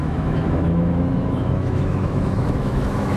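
Car driving, heard from inside the cabin: a steady low drone of engine and road noise.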